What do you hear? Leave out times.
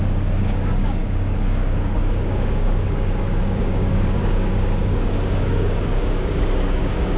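Steady, loud drone of a skydiving jump plane's engine and propeller, heard from inside the cabin during the climb.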